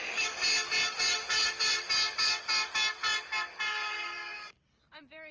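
Loud vehicle horn, held at first, then honked in quick pulses about three a second, then held once more before it cuts off suddenly.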